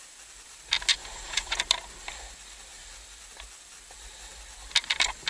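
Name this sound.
skis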